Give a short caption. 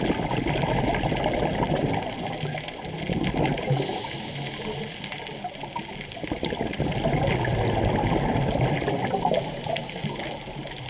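Scuba diver breathing through a regulator, recorded underwater.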